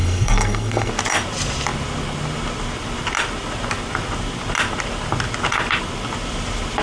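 Sharp, irregular clicks and taps of small metal parts handled and fitted into the aluminium gear housing of a Makita DF458D cordless drill during reassembly. There are about seven clicks in all, the loudest just over a second in, and a brief low handling rumble at the start.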